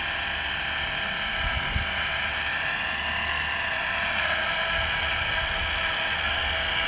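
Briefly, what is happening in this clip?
Art-Tech Shark 450 SE RC helicopter in flight: the high-pitched whine of its electric motor and spinning rotor, its pitch wavering up and down as the throttle and collective are worked.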